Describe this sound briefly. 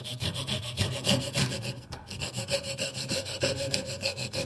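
Coping saw cutting a curve through a thin wooden board in fast, even back-and-forth strokes.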